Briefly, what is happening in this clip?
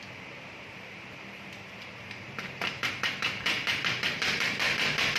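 Sharp copier developer unit being shaken and knocked to empty out its old developer.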